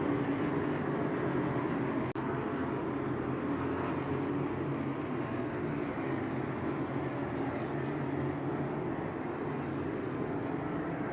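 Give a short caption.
Race car engines running, a loud steady drone with no break.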